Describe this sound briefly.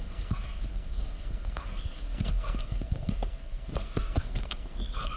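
Needle-nose pliers gripping and turning a Schrader valve core in a car tire's valve stem: a string of sharp metal clicks and ticks, with short high squeaks between them.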